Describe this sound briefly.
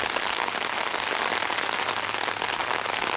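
Steady rain falling in a dense, even patter that never lets up.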